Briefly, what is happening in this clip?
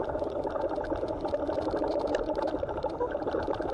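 Bike ride over a bumpy dirt and leaf-covered trail: steady ride noise, with frequent sharp knocks and rattles as the bike jolts over bumps.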